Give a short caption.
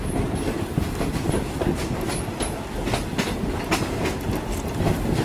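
Train rolling along, heard from an open car: a steady low rumble of wheels on the rails, with scattered clicks and clatter throughout.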